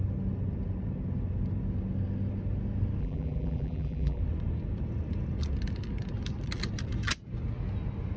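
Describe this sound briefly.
Car road noise heard from inside the cabin while driving.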